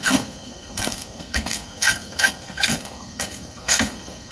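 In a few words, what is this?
tapping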